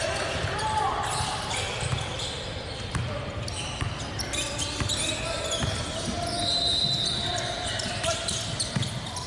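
Basketball game play in a gym: a ball bouncing and short knocks on the court under a steady layer of voices, echoing in a large hall.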